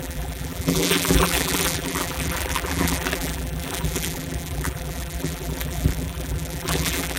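Plastic bag crinkling and fabric rustling as a cat pushes into a folded futon stuffed inside the bag: one burst of crinkling about a second in, lasting about a second, then fainter rustles near the end.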